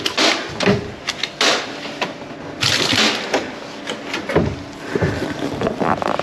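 Irregular rustling and knocking from handling bags of discarded food in plastic wheelie bins: a string of short clatters and crinkles, the loudest about three seconds in.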